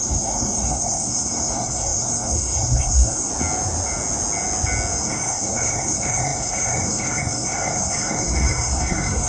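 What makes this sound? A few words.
crossing alarm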